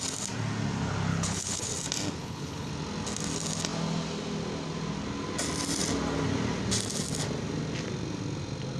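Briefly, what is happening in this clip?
Stick (arc) welder laying short tack welds on a steel sliding-gate latch.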